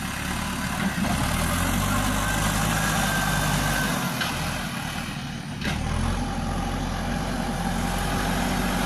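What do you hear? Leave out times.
JCB backhoe loader's diesel engine working under load, revving up and easing off again and again as the front bucket digs, pushes and lifts soil.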